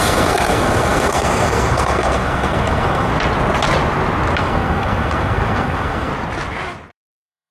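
Skateboard wheels rolling on rough asphalt, with several sharp clacks of the board from tail pops and landings, the loudest about four seconds in. The sound cuts off suddenly near the end.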